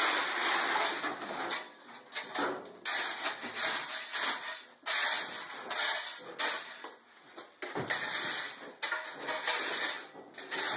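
3/4-inch crushed stone being shovelled into a basement French drain trench, in repeated bursts of gravel pouring and rattling off a shovel blade, with the shovel scraping across the concrete floor as the stone is spread.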